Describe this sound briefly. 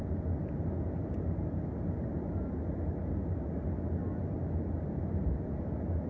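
Airplane engine noise: a steady, low rumble with no change in loudness.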